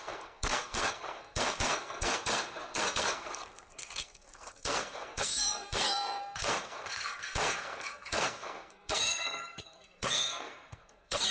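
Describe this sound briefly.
Tanfoglio Stock 2 pistol firing rapid strings of shots, mostly in quick pairs, with short breaks between strings.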